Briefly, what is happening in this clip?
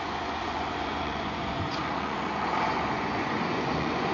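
Diesel fire-truck engines pulling away and driving past: first a Mercedes-Benz turntable ladder truck accelerating.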